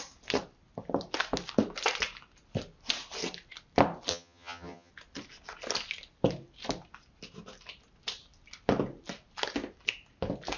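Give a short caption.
Slime being squished underfoot by high-heeled platform sandals: many short, irregular wet squelches mixed with taps of the chrome platform soles and stiletto heels on a hard floor.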